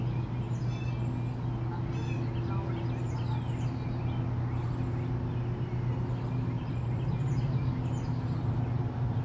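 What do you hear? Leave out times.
Birds chirping repeatedly over a steady low hum.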